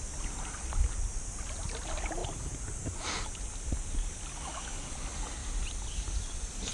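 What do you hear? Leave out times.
Kayak on a calm river: small splashes, drips and water lapping against the hull come and go, with an occasional low thump and a steady high hiss.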